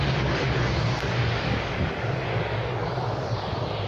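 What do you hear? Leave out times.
Aircraft landing on the airstrip.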